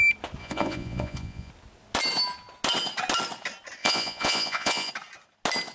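Shot-timer start beep, then a fast string of about a dozen pistol shots over four seconds, each hit answered by the ringing clang of steel plates and poppers.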